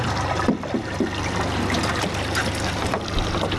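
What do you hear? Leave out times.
Boat engine running with a steady low hum, under scattered knocks, clicks and wet slaps as fish and a jig are handled in a water-filled metal fish box.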